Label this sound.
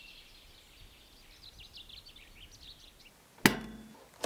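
generator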